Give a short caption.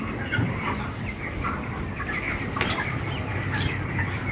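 A large flock of young broiler chickens peeping and chirping, many short calls overlapping without a break.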